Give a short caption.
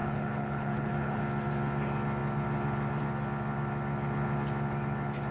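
Agrinova Zakandra drum wood chipper running steadily under load while shredding pine branches and needles, a constant engine-and-drum hum with a few sharp cracks.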